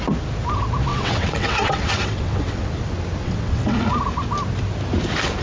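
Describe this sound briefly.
Wooden poles knocking and clattering while a pole frame is handled and lashed together.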